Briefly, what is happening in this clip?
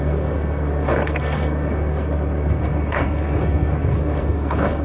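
Timberpro 840B forwarder's diesel engine running steadily.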